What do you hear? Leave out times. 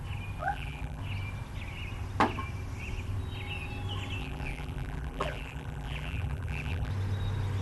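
Backyard birds chirping.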